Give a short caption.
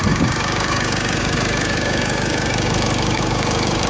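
Mitsubishi 4D56 2.5-litre four-cylinder common-rail turbo diesel idling steadily with a knocking diesel clatter.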